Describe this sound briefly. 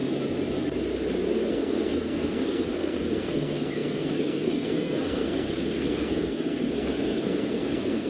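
Steady rush of creek water cascading over rocks at a waterfall.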